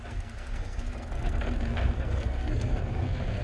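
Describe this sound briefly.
Drop-bar mountain bike being ridden over a rocky, gravelly trail: tyres crunching and crackling over stones.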